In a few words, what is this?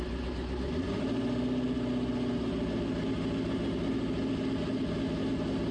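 race car engine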